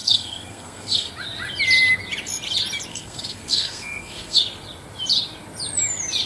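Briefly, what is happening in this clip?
Garden songbirds singing and calling.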